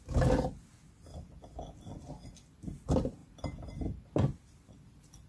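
Garlic cloves and a ceramic bowl being handled while the cloves go into a plastic blender jar: three soft knocks, about half a second, three and four and a half seconds in, with faint small clicks between them.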